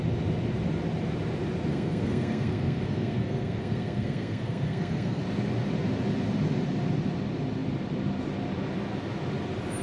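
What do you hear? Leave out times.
Automatic tunnel car wash heard from inside the car.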